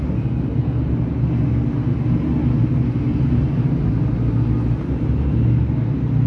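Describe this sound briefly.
A steady low engine rumble.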